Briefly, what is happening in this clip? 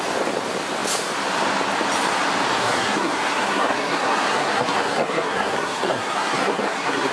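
Steady, even noise of road traffic, with some wind on the microphone.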